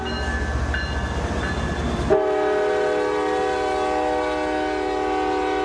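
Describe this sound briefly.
A CSX freight locomotive's multi-chime air horn sounds a long, loud chord for a grade crossing as the engine passes.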